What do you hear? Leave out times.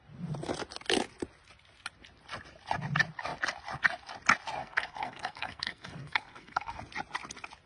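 Giant panda crunching and chewing bamboo.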